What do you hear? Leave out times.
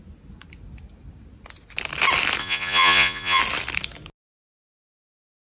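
A crinkle dog toy shaped like a potato chip bag, in clear plastic packaging, being handled and squeezed: plastic crinkling and rustling.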